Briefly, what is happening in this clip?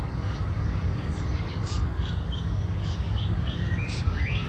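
Morning outdoor ambience: birds chirping and calling.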